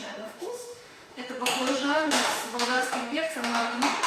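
Women talking at a table while eating, with light clinks of cutlery on dishes.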